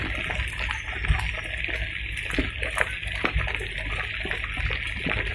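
Steady watery hiss with a low rumble underneath and a few faint ticks.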